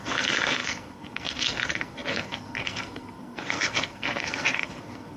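Dried morel mushrooms being picked through by hand on a paper towel: short, dry rustling and crinkling in irregular bursts. The mushrooms are thoroughly dry and crisp.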